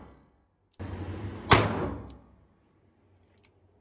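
A .38 Special revolver (Rossi Cyclops) fires a shot about one and a half seconds in, the report ringing off the walls of the indoor range and dying away. Faint clicks follow near the end.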